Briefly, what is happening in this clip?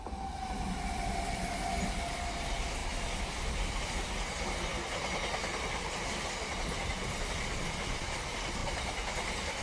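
Container train of flat wagons running through at speed behind a WAG-12B electric locomotive.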